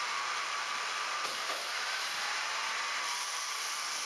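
K'nex roller coaster's small electric motor running: a steady whirring hiss with a faint humming tone.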